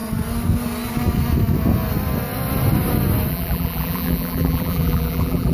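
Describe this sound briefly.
3DR IRIS+ quadcopter's brushless motors and propellers buzzing as it hovers low and comes down, the pitch wavering slightly as it holds against gusts. Heavy wind buffets the microphone throughout.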